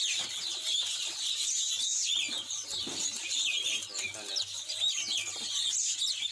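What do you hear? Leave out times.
Many small caged songbirds chirping rapidly and continuously, a dense chorus of short high chirps, with wings fluttering against the cage.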